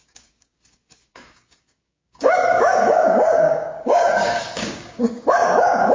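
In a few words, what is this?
dog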